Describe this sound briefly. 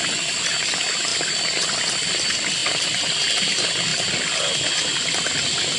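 Insects drone steadily on one high note.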